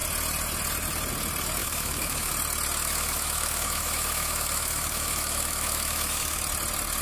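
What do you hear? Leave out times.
Mahindra Arjun Ultra-1 555 DI tractor's four-cylinder diesel engine running steadily.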